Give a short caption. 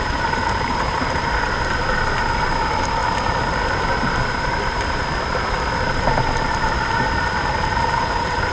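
Steady underwater drone of an idling boat engine, heard through an underwater camera housing.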